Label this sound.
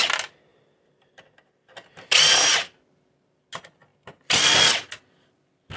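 electric screwdriver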